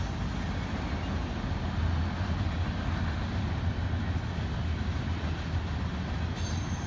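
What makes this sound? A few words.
freight train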